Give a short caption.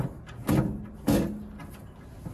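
Handling noise from wiring work on a plastic tray.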